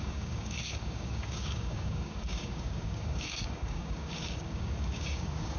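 Small gear motors of a solar-powered BEAM robot whirring in short spurts, six times, just under a second apart. Each spurt is the robot's bicore circuit and solar engine dumping stored charge into a motor to drive a wheel a little way.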